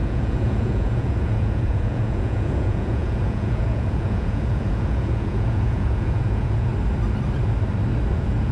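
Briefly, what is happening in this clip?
Steady low drone of a Boeing 737-900ER's cabin on final approach: its CFM56-7B turbofan engines and the airflow over the fuselage, heard inside the cabin at a window seat by the wing.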